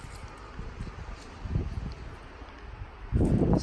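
Low, uneven wind rumble on the phone's microphone. A man's voice starts near the end.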